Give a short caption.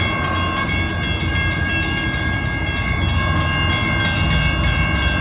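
A steady high-pitched mechanical whine of several tones held together over a low rumble.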